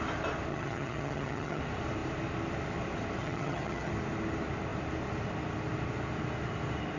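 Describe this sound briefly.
Heavy diesel construction machinery running steadily, with a few brief clinks.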